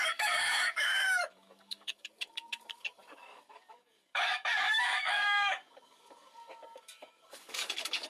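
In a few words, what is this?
rooster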